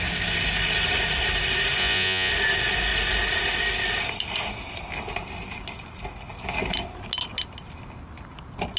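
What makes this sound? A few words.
bicycle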